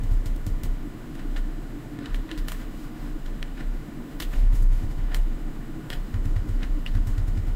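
Irregular light clicks and taps from a computer keyboard and mouse in use, with soft low bumps underneath.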